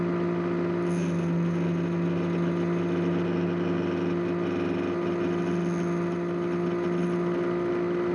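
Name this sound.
key cutting machine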